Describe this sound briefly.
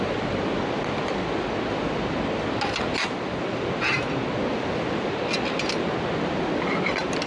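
Stainless steel camping cookware clinking.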